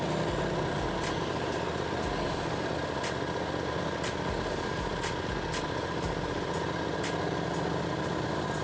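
Motorcycle engines running at low speed as several adventure motorcycles ride slowly past and pull away, a steady rumble.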